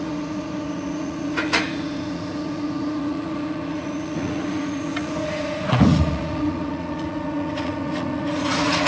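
Hydraulic gear pump of a CNC variable rake guillotine shear running with a steady hum. A pair of clicks comes about one and a half seconds in, a heavier thump about five and a half seconds in, and a clatter near the end as a sheared steel strip drops.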